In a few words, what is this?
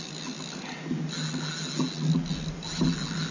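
fishing reel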